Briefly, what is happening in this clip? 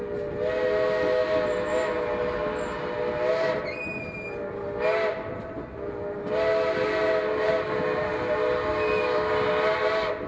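Steam whistle of the West Side Flume and Lumber Company No. 9 steam locomotive, sounding several notes at once in a long blast, a short one, and another long blast, over the rumble of the train running.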